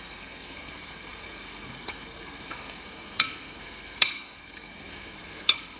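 Spoon clinking against ceramic plates and bowls while eating: a few short, ringing clinks, three of them sharp and one in the middle loudest, over a steady background hiss.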